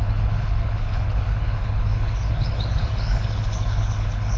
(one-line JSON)
{"title": "all the mornings of the ... - jul 9 2013 tuesday 07:03", "date": "2013-07-09 07:03:00", "latitude": "46.56", "longitude": "15.65", "altitude": "285", "timezone": "Europe/Ljubljana"}